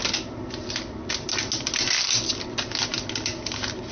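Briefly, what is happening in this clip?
Trading cards and their packaging being handled: a run of small crinkles and clicks.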